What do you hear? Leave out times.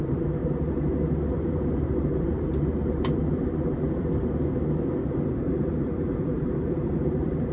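Steady cabin drone of an Airbus A321 in flight, a deep, even rush of engine and airflow noise.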